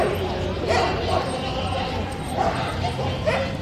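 Dogs barking several times, short sharp barks, over the steady chatter of a crowd.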